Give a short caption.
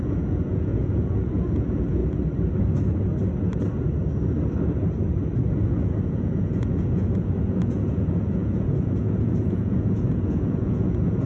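New York City subway train running, heard from inside the front car: a steady low rumble of wheels and motors, with a few faint clicks now and then.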